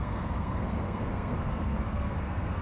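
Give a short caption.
Water rushing steadily from a garden hose spray nozzle into a plastic bucket, whipping car-wash soap into foam.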